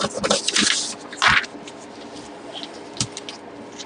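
Hands handling a cardboard box and the paper sheet on its lid: a flurry of brushing and scraping in the first second and a half, then a few faint taps.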